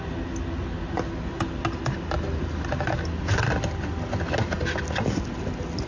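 Light clicks and knocks of a plastic catch container being handled and fitted up around a car's oil filter, with a louder clatter about three seconds in, over a low steady hum.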